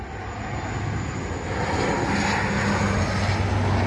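Dash 8 Q400 turboprop airliner flying low on approach with its gear down. Its propellers give a steady low drone under the engine noise, growing steadily louder as it nears.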